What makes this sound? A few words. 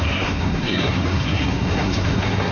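bird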